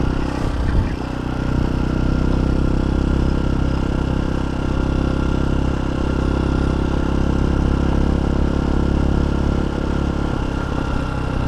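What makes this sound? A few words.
motorcycle engine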